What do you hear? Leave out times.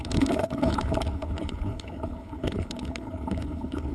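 Mountain bike rolling over a stony dirt track: knobby tyres crunching on gravel and the bike rattling in frequent short clicks, under a low rumble of wind buffeting the camera's microphone.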